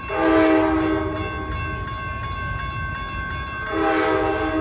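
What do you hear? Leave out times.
Amtrak Cascades passenger train, an F40 locomotive leading, sounding its horn as it approaches the grade crossing: two long blasts.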